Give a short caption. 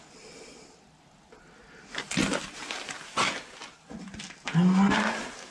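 Scattered metallic clinks and knocks of a wrench and bolts as the bolts of a Fendt tractor's PTO shaft cover are backed out.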